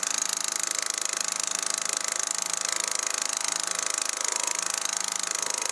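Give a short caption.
Outboard motor pushing a canoe, running steadily at an even speed, with water rushing past the hull.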